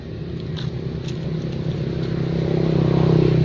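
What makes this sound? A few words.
vehicle engine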